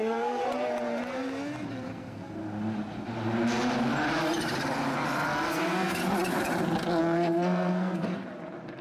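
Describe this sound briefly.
Rally car engines revving hard as the cars are driven through bends. The pitch climbs and drops again and again with throttle and gear changes.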